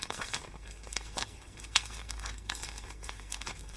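Clear plastic pocket pages of a trading-card binder crinkling as they are handled and turned, an irregular run of crackles with one sharper crackle about two seconds in.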